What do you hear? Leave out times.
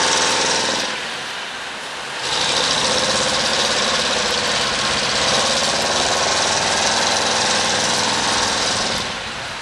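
A boat's engine running steadily, its pitch slowly rising and falling in waves as the throttle changes.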